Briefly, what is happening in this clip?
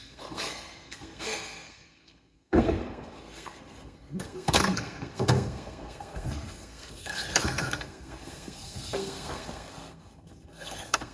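Irregular knocks, scuffs and rustling of a person moving about and crawling on his back across a concrete floor under a boat.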